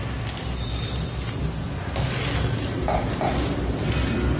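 A spatula stirring instant noodles and vegetables in a nonstick wok, over a faint sizzle of frying, with a few soft clicks and scrapes of the spatula against the pan.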